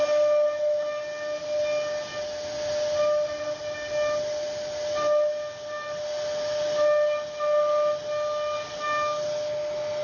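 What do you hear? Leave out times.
CNC router spindle whining at one steady high pitch while its carving bit cuts a relief into a wooden panel, over a constant hiss of cutting.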